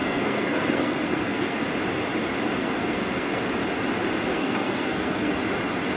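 Steady cabin noise of a Boeing 737-800 descending on its landing approach: the rumble of its CFM56 turbofan engines and the rush of air over the fuselage, with a faint steady high whine above.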